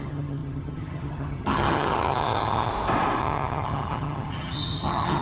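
Racquetball rally: the hollow rubber ball is struck by racquets and smacks off the court walls, several sharp hits echoing in the enclosed court, the loudest about one and a half seconds in.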